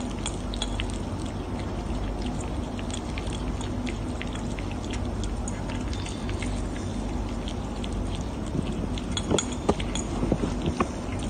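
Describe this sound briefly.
Cats chewing and licking wet food from bowls: faint, scattered wet clicks and smacks.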